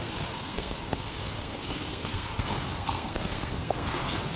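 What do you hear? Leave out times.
A steady, even hiss like faint sizzling, with a few light ticks as crumbled fresh cheese is sprinkled by hand over a plate of bean-covered tortillas.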